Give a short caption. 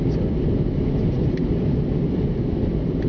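Steady low roar of a jet airliner's engines and rushing air, heard from inside the passenger cabin.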